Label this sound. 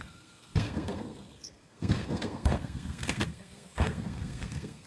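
BMX bike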